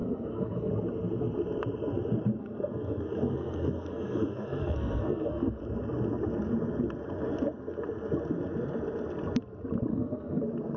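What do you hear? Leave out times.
Muffled underwater sound picked up by an action camera in its waterproof housing: a dense low rumble and gurgle of water, with a few faint clicks.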